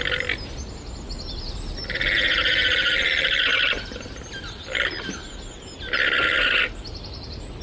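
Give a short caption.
Llamas calling.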